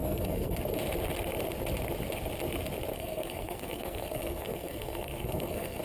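Mountain bike riding over a grassy dirt track: tyre and wind rumble on the camera's microphone, with scattered clicks and knocks as the bike goes over bumps.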